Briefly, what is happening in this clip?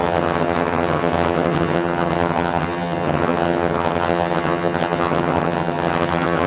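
Fishing boat under way: its engine running steadily beneath the rush of the wake along the hull, with wind on the microphone.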